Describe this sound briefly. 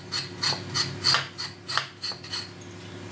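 Kitchen knife scraping the ridges and skin off a ridge gourd (turai) on a plastic cutting board.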